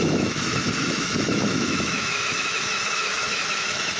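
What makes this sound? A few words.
RC car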